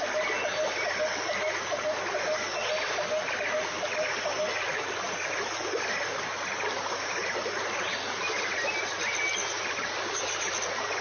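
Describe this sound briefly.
Steady trickle and splash of water from an aquarium filter's return flow, over a faint low hum.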